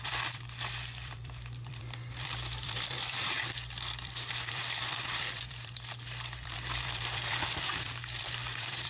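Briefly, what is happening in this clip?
Paper and packaging crinkling and rustling as they are handled, in dense runs of small crackles, over a steady low hum.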